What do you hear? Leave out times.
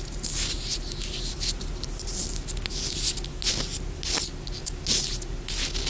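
Fingertips rubbing, scratching and tapping directly on a wired earphone's inline microphone: a steady stream of close, crackly scratches and small clicks, with a low steady hum underneath.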